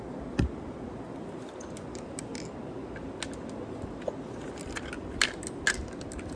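Scattered small clicks and taps from a toy truck model being handled and set down, with one knock near the start and a few sharper clicks about four and a half to five and a half seconds in.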